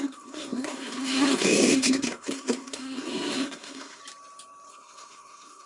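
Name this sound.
sewing machine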